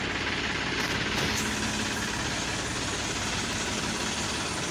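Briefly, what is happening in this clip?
An engine or motor running steadily: a low hum under a constant hiss, unchanging throughout.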